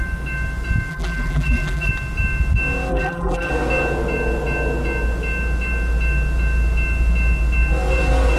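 Railroad crossing bell ringing in steady, even strokes while the approaching freight's lead locomotive sounds its horn: one long blast from about a third of the way in, and another starting near the end. A low rumble underneath grows louder as the train nears.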